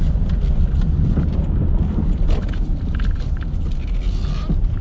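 Steady low rumble of engine and tyre noise heard inside the cabin of a 2009 Subaru Outback with the 2.5-litre flat-four, driving along a road.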